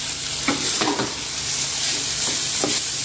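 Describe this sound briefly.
Yellow noodles with beef and scrambled egg sizzling and frying in a hot wok, with a wooden spatula stirring and scraping through them in short irregular strokes.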